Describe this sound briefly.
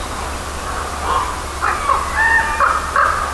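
Bird calls: scattered clusters of short calls.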